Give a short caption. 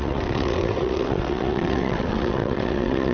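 Mini bike's small single-cylinder four-stroke engine running hard at high revs, its note steady with small rises and dips as the throttle is worked.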